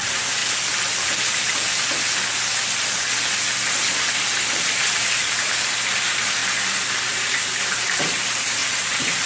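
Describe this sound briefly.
Butterfish pieces frying in shallow oil in a pan: a steady crackling sizzle, with a few light clicks of the spatula against the pan as the pieces are turned.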